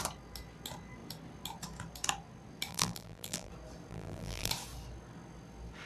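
Computer mouse and keyboard clicks: a quick, uneven run of a dozen or so sharp clicks over the first three and a half seconds, then a brief soft rustle near five seconds.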